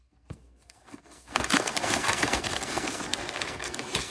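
A cardboard shipping box being opened by hand. There is a faint click about half a second in. From about a second and a half, loud, continuous rustling and crinkling of packing paper and cardboard follows as a hand digs into the box.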